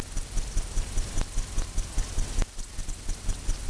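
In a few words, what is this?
paintbrush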